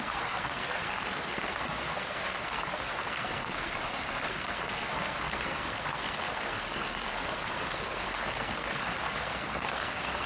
8b Fontanna Kinoteka w Palac Kultury i Nauki, Plac Defilad, Warszawa